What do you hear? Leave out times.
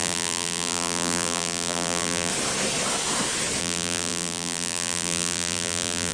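Pressure washer spraying water onto a car wheel and tyre.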